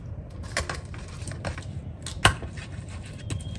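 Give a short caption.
Hand mixing spice masala in a stainless steel plate and rubbing it onto raw fish steaks: scattered clinks and taps against the steel.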